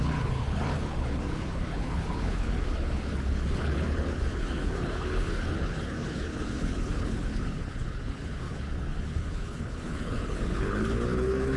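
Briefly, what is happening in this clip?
Street traffic: a steady rumble of passing motor vehicles.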